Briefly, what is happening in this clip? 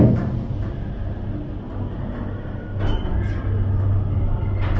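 Otis 2000 H hydraulic lift.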